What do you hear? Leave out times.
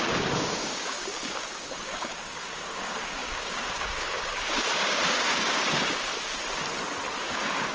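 Sea waves washing onto the beach.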